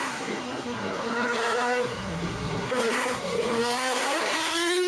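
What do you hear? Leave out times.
Racing car engine revving hard, its pitch rising and falling again and again as it is driven through a slalom of cones.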